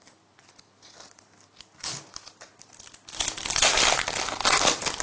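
Foil trading-card pack wrapper being torn open and crinkled by hand: a faint rustle about two seconds in, then about two seconds of dense crackling crinkling that runs on to the end.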